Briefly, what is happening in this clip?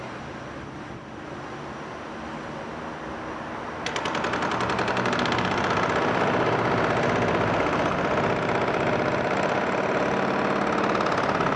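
Heavy diesel demolition machinery, a tracked excavator among it, running in a loud mechanical din.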